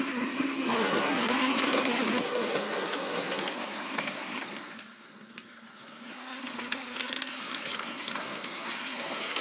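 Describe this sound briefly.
Model railway two-car diesel multiple unit running along the track.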